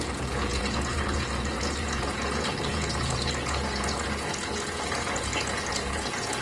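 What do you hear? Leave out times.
Small submersible water pump running with a low hum while water pours into a plastic jug.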